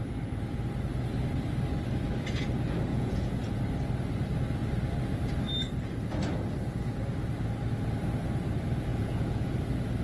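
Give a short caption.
Steady mechanical hum of airport apron machinery, with a thin constant whine over it. A few brief clicks and knocks cut in.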